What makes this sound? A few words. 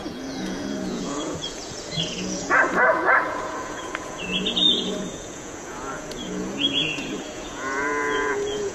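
animal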